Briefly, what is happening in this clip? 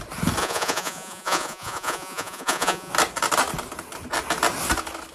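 Quick repeated rubbing strokes on a Palomino leather car seat cover, scrubbing and cleaning the leather in preparation for re-dyeing.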